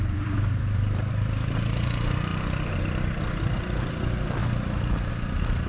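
A motor vehicle's engine running steadily, a low rumble with street noise around it.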